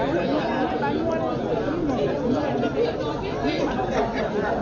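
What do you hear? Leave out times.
Crowd chatter: many people talking at once in small groups, voices overlapping into a steady babble with no single speaker standing out.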